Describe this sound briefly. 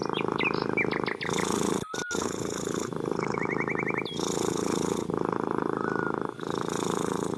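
Cat purring steadily and loudly, the purr rising and falling in a regular rhythm with its breaths. Short bird chirps and trills come in now and then above it.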